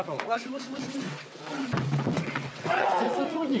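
Indistinct, strained shouting from several people at once during a scuffle as people are held down, voices overlapping with no clear words, louder in the second half.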